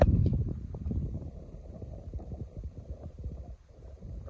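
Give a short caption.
Wind rumbling on a handheld phone microphone.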